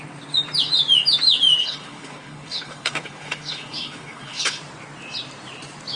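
Small birds chirping in quick series of short falling notes, loudest about a second or two in, with a few sharp clicks from a hex key working the bolts of a steel motorcycle rack. A steady low hum runs underneath.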